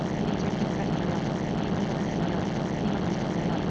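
A steady, unchanging droning noise with a low hum, the continuous background bed of a subliminal audio track.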